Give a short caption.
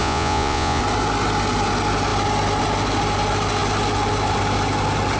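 Tractor-driven wheat thresher running steadily.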